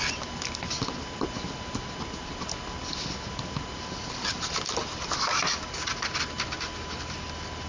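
Paper and cardstock being handled and pressed down on a craft mat while adhesive is applied: scattered light rustles and taps, with a cluster of sharper clicks about five to six seconds in.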